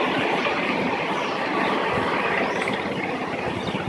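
Fading rumble of a freight train of tank wagons moving away along the track, dying down slowly.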